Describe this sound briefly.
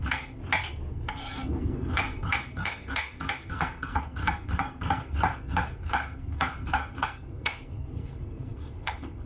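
Kitchen knife slicing shallots thinly on a cutting board.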